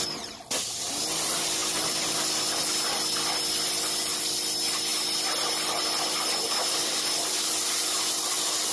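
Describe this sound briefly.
Pressure washer running, its jet spraying onto algae-covered pond rocks and water.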